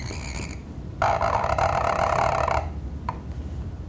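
Calligraphy pen nib scratching across paper: a short, faint scratch, then a longer, louder, buzzing rasp of about a second and a half as a long ink stroke is drawn, followed by a light tap of the pen.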